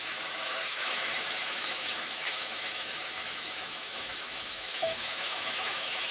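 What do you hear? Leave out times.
Food sizzling as it fries in a stainless steel pan, turned with metal tongs, with a few light clicks.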